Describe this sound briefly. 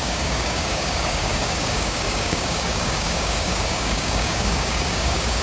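Steady rush of falling water: rain, and in the later part a man-made rock waterfall cascading into a rain-dimpled pond.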